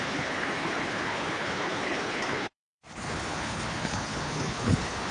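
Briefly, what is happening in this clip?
Heavy rain pouring down in a steady hiss on pavement and roofs.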